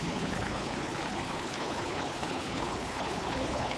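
Steady hiss of roadside outdoor background noise, even and unbroken, with no distinct events standing out.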